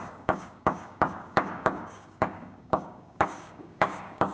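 Chalk striking and writing on a blackboard: about a dozen sharp taps at an uneven pace, two to three a second, each trailing off briefly, as a line of math is written out.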